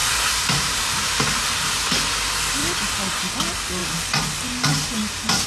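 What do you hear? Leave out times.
Beef and vegetable stir-fry sizzling in a hot wok, just coated with its sauce, while a metal utensil stirs it.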